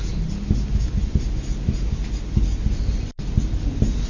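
Marker pen writing on a whiteboard: faint, irregular short strokes as characters are written.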